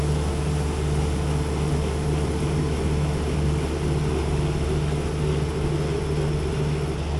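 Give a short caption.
Kubota skid steer's diesel engine running steadily under load.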